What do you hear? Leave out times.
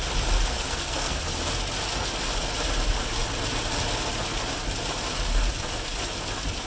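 Inside a car driving in heavy rain: a steady low rumble of engine and tyres on the wet road under the hiss of rain on the windshield and roof.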